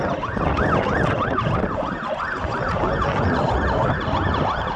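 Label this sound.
siren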